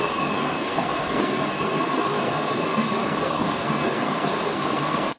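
Aquarium filtration equipment running: a steady rushing hiss of moving water and air with a faint steady hum. It cuts off suddenly near the end.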